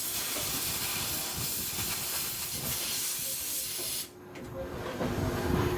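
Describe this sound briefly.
Jeweller's steam cleaner blasting jets of steam onto a silver piece held in tweezers.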